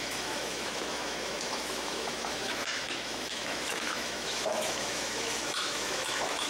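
Scattered small clicks and metallic clinks of hand work at a dirt bike's radiator and its hose clamps as the hoses come off, over a steady background hiss.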